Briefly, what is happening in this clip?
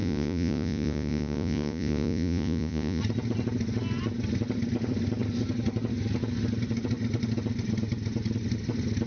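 Modified drag-race motorcycle engine idling steadily, its pitch holding level without revs.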